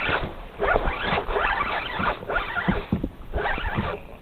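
Fishing reel being cranked steadily, a repeated whirring rasp about three strokes a second, as a hooked lake trout is reeled up from deep water.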